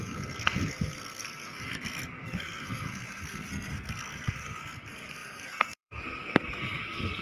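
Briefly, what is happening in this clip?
Outdoor noise high on an open steel building frame: wind rumbling on the microphone over a steady hum of distant traffic, with a few faint sharp clicks.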